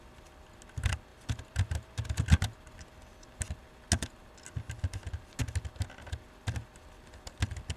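Laptop keyboard typing: irregular runs of key clicks with short pauses between them, the densest run about half a second in and another in the middle.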